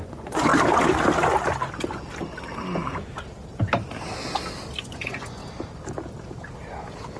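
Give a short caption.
Water splashing and sloshing in a bass boat's livewell as bass are lifted out by hand and dropped into a water-filled weigh bag.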